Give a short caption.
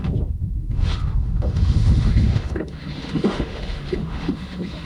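Spinning reel being cranked as a hooked porgy is fought and brought in, with water lapping and knocking against a small boat's hull.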